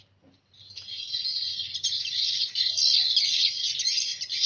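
A recording of dense swiftlet twittering, the 'Sejuta Koloni' roosting call used to keep swiftlets settled in a bird house, played through a horn tweeter. It starts about a second in and swells louder over the next two seconds as the volume is turned up.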